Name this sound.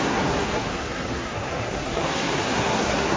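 ocean waves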